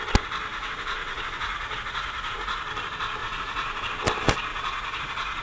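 Model train rolling along its track, heard from a camera car riding on it: a steady hissing rolling noise with four sharp clicks, two of them close together about four seconds in, as the wheels cross rail joints.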